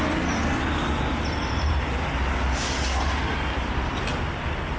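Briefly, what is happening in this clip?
Street ambience on a busy city avenue: a steady, low traffic rumble.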